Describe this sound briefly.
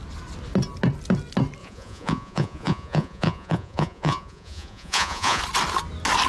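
Hammer driving nails into wood.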